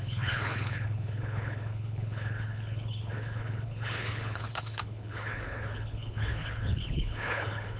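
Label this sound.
animal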